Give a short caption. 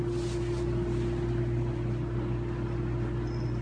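Steady mechanical hum with one constant pitched tone, like a running household appliance.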